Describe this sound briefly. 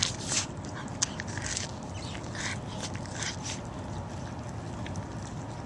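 A cat biting and chewing kernels off a corn cob held in a hand: wet, crunchy bites and mouth clicks in irregular clusters.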